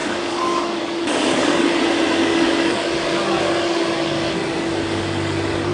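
An electric motor running with a steady whine and a rushing-air hiss, stepping up louder a little over a second in.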